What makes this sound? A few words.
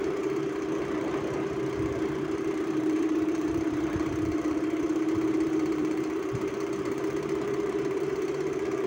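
motor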